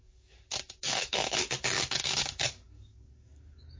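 Old woven fabric being torn by hand into a strip along the grain: one rip of about two seconds, starting under a second in, made of rapid fine crackles.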